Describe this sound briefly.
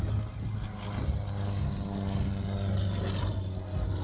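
Engine and propeller of a small aerobatic plane running steadily as it flies its display.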